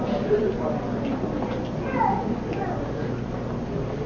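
Indistinct chatter of many children's voices in an audience, with a few short higher-pitched calls, one standing out about two seconds in.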